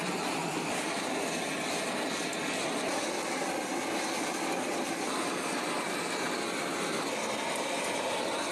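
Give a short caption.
Handheld butane blowtorch on a gas canister, burning with a steady loud hiss as its flame sears thin slices of raw beef.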